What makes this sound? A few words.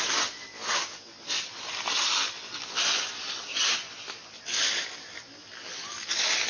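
rustling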